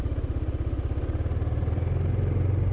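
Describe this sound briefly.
Motor scooter engine running steadily on the move, its low pitch stepping up and down with speed, with road and wind noise.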